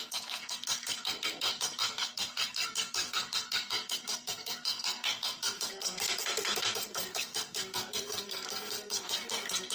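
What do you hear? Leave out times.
Eggs being beaten by hand in a ceramic dish.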